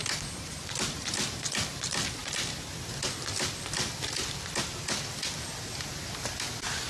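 Pruning shears snipping at a small tree branch: a quick, irregular run of sharp clicks, about two or three a second, that stops about six and a half seconds in.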